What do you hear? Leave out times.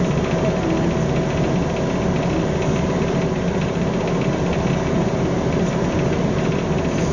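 Steady engine hum and rumble inside the passenger cabin of a Volzhanin-5270 CityRhythm-12 city bus, even throughout with no sudden sounds.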